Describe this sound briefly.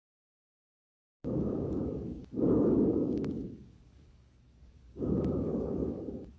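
Lung sounds heard through a stethoscope on the back.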